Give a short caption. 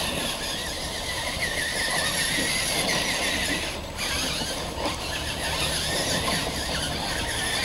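Electric radio-controlled monster trucks driving over dirt, their motors and gears making a high whine.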